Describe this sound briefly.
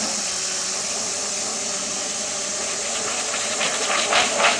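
Brushed electric motors of a Great Planes Wildcat RC catamaran, their commutators wearing out, whining as the boat runs. Over a steady hiss.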